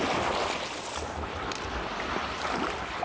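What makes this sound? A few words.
waves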